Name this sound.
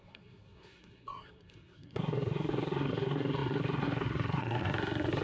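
vehicle engine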